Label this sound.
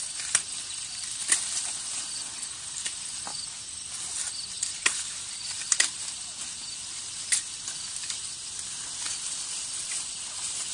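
rice stalks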